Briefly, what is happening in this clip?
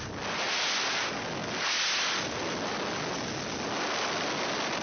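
Propeller aircraft's engine droning in the cabin.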